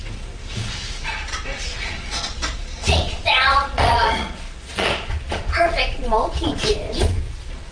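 A child speaking indistinctly, in short bits, with a few light knocks in between, one sharper knock about four and a half seconds in.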